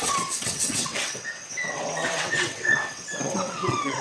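Belgian Malinois puppy giving short high whines and yips while chasing a rag toy, with scuffing of the rag on concrete in the first second or so.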